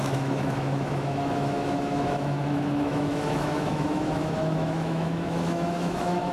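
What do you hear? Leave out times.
Nose-suspended (tsurikake) traction motors of an electric train whining under power. The pitch climbs as the train gathers speed.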